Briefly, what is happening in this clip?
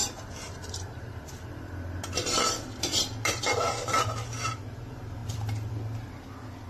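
Metal spoon knocking and scraping against a cooking pot as rice is mixed in, in irregular clusters of clinks.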